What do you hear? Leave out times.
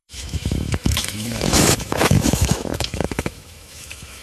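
Leaves and branches rustling and crackling, with small knocks and scrapes, from someone moving about up in a tree.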